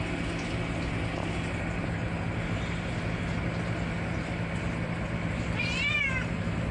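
A cat meows once about five and a half seconds in, a short call that rises then falls, over a steady hum of reef-tank pumps and equipment. The cat is calling for attention.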